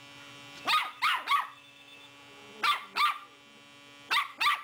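Rat terrier puppy giving high-pitched play barks: seven sharp yaps in quick groups of three, two and two. A faint steady hum runs underneath.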